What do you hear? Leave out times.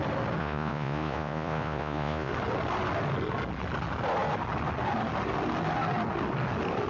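Gorenoise track: an unbroken wall of dense, distorted noise at an even level, with low wavering tones drifting through it.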